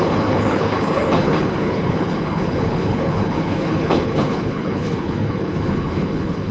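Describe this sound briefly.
Shin-Keisei 8000 series electric train running, heard from the driver's cab: steady rolling noise of wheels on rail with clickety-clack over rail joints and a steady whine.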